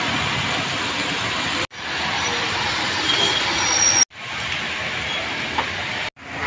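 Steady street noise with passing traffic: an even rumble and hiss. It drops out abruptly three times where short shots are cut together.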